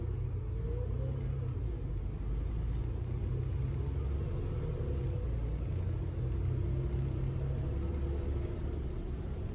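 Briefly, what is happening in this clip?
Diesel engine and road rumble of a Volvo B7TL double-decker bus heard from inside the passenger cabin.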